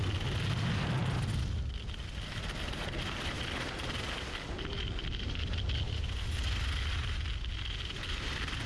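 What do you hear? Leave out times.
Wind buffeting the GoPro Hero 8's microphone on a fast ski run, a heavy rumble over a steady hiss of skis sliding and scraping across chopped-up packed snow.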